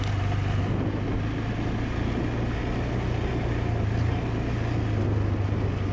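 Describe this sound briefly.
KTM 390 Adventure's single-cylinder engine running steadily as the bike rides along a dirt track, its note shifting a little a couple of times with throttle and speed. Wind and tyre noise run underneath it.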